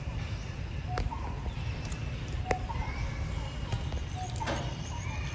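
Macaques eating peanuts: a few sharp clicks as the nuts are cracked and handled on the metal platform, with faint short chirping calls over a low rumble.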